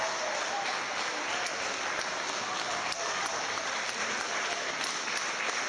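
Audience applauding steadily, with a few voices audible through the clapping.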